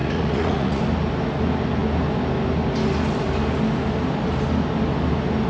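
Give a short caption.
Industrial water chiller for a laser welder running with a steady low hum.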